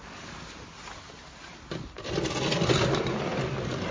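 Handling noise from a phone camera being moved about close to the microphone: soft rustling at first, then a click about one and a half seconds in and louder scraping and rustling.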